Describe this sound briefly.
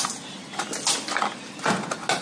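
Steel rebar clinking and clanking against a steel bending pipe and the steel pins of a wooden jig as it is bent by hand into rings.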